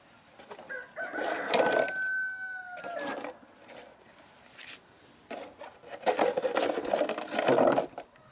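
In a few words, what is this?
rooster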